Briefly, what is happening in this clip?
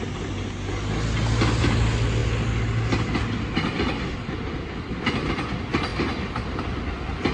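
Electric train running slowly through station tracks.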